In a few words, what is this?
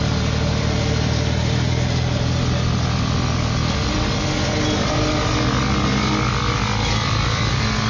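engine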